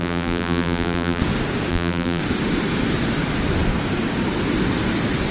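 Wind buffeting the camera microphone, a steady low rushing noise, with surf breaking on the beach underneath it.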